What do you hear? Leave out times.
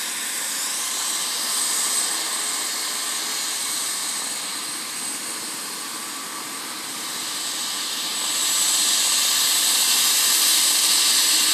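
Twin-turbine Airbus EC145 (MBB-BK117C2) helicopter running on the ground with its main rotor turning.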